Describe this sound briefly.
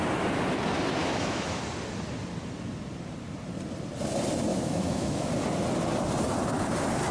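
Ocean surf.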